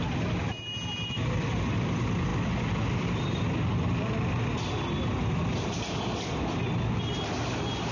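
Diesel engine of a JCB backhoe loader running steadily close by as the machine moves, with a short high-pitched tone about half a second in.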